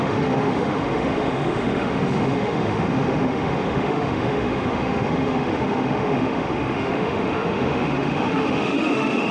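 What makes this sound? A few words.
train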